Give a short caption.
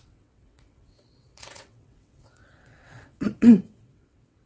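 A person coughing.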